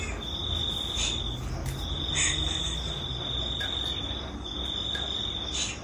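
Crickets chirping: a steady high trill broken by short gaps, over a low rumble, with a few brief higher chirps scattered through.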